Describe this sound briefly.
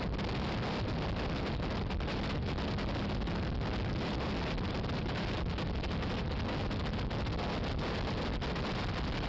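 Heavy wind buffeting on the microphone from a motorcycle riding at highway speed, with the motorcycle's engine running steadily underneath.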